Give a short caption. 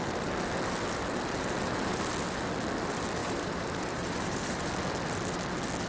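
Electric motor and propeller of an HK Skipper RC flying boat running steadily in flight, with a low, even hum under a rushing of air, heard from a camera on the plane itself.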